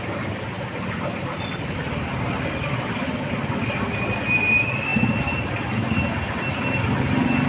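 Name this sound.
vehicle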